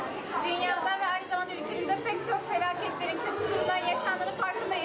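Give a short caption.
Many children chattering at once in a large room, with a girl's voice speaking close by over the hubbub.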